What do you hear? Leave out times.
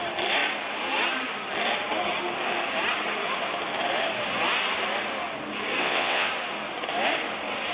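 Several classic Yamaha two-stroke Grand Prix racing motorcycles running together, their throttles blipped over and over so that the engine notes rise and fall in quick overlapping swells.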